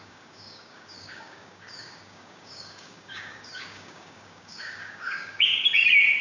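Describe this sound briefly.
Red-whiskered bulbul singing.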